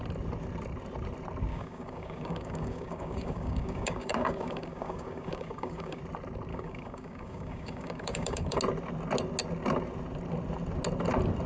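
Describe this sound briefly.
Fat bike ridden over a rough, stony dirt track, heard from a camera mounted on the bike.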